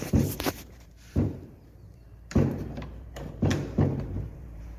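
Knocks and thuds from the removable pieces of a tank-sluice scale model as it is opened up and its parts are lifted and handled. There are about eight separate knocks, the loudest about two and a half seconds in.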